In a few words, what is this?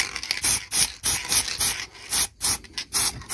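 spray can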